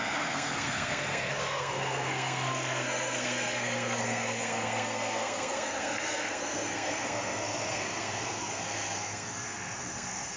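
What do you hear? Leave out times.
ATR 72-600 turboprop airliner flying over unseen in thick fog after a missed approach, climbing away instead of landing.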